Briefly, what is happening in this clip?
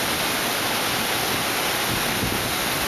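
Steady rush of heavy rain and wind in a thunderstorm.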